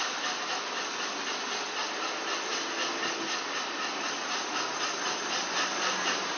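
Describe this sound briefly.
Steam locomotive 46233 Duchess of Sutherland, an LMS Princess Coronation class Pacific, moving slowly with steam hissing from its open cylinder drain cocks. The hiss pulses regularly and grows louder as the engine draws near.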